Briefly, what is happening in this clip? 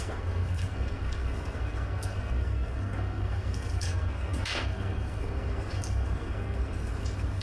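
Close-up eating sounds of someone chewing chicken adobo: wet chewing and lip smacks, with scattered short sharp clicks, over a steady low hum.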